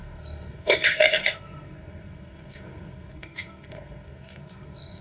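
A utility knife scratching through paper insulating tape on a small transformer bobbin, and the tape being peeled off the copper winding: a string of short, sharp, crackly scrapes, the loudest about a second in.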